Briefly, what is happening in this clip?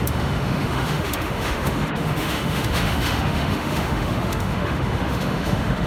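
Busy city-street ambience: a steady low rumble of traffic with passers-by talking and scattered short knocks and clatters.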